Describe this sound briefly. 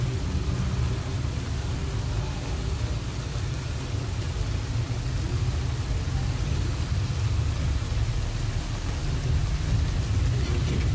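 Corned beef sizzling in a metal pan over a steady low rumble.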